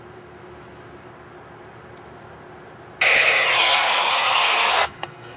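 Crickets chirping steadily, with short high chirps repeating at an even pace. About two and a half seconds in, a loud rushing noise cuts in suddenly, lasts about two seconds and stops abruptly, followed by a single click.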